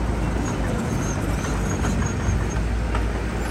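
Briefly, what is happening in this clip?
Heavy diesel earthmoving machinery running steadily, with scattered short clanks.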